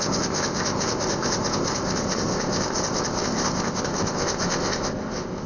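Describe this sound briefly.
Tissue rubbing over a model rocket body tube, wiping away excess glue squeezed out at the coupler joint.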